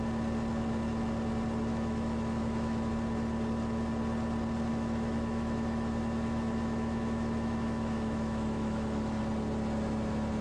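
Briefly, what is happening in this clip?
Quad bike (ATV) engine running steadily at cruising speed on the road, a constant engine hum.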